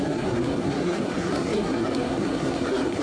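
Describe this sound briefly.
Steady rumble of a model freight train's wheels and running gear, picked up by a camera riding on one of its wagons.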